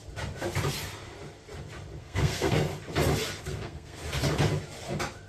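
A refrigerator is opened, potatoes are handled and taken out, and the door is shut, heard as a series of short knocks and rustles.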